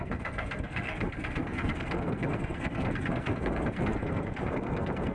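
Motorboat engine running steadily, with wind buffeting the microphone.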